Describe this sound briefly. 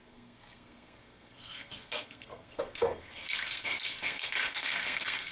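Handling noises as a plastic tool housing is masked off: scattered sharp clicks and taps of masking tape being pulled and trimmed with a utility knife.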